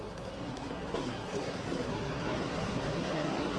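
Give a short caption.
PKP SU45 diesel locomotive approaching and passing, its engine and wheel noise growing steadily louder.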